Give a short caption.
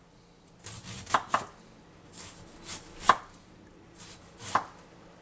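Chef's knife slicing a wedge of cabbage into fine shreds on a wooden cutting board.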